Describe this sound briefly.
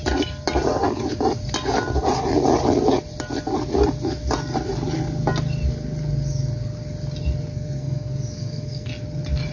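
Metal spatula scraping and stirring spice paste as it sizzles in hot oil in a wok.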